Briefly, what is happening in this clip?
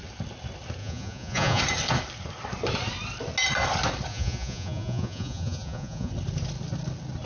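A metal ladle stirring quail pieces and onions frying in an aluminium pot, with faint sizzling.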